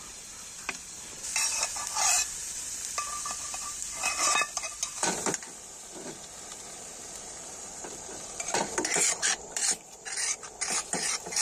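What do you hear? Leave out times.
Spiced onion-tomato masala sizzling in a steel pan over a small camping gas stove, with a spoon scraping and stirring against the pan.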